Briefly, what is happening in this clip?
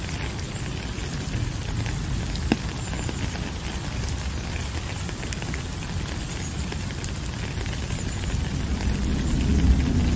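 Steady rain falling on a puddle and wet gravel, an even hiss of drops pattering on the water.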